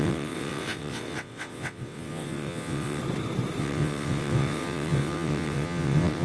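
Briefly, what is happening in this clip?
Light aircraft landing, heard from inside the cockpit.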